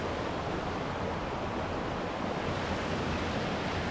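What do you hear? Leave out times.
Rushing water of a small mountain stream tumbling over rocks in a cascade, a steady even rush.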